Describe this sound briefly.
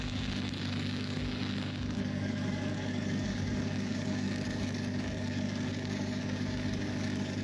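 Stick welding arc on a steel C-channel, crackling and hissing steadily, over the steady hum of an engine-driven welding machine running throughout.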